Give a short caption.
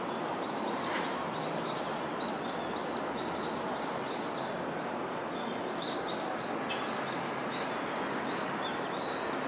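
Distant jet airliner (an Embraer 170) on approach, heard as a steady wash of engine noise.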